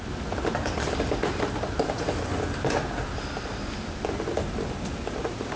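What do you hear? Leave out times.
Hand saddle-stitching leather.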